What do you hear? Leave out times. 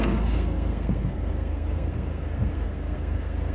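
Steady running noise of a stationary car.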